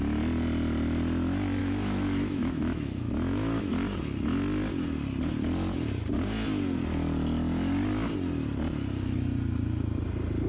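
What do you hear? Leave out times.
Yamaha Raptor 660 sport quad's single-cylinder four-stroke engine under way.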